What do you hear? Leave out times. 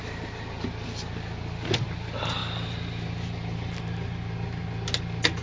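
A diesel engine idling steadily, most likely the tractor left running to warm up, with a few light knocks and clicks as someone climbs into a skid steer cab.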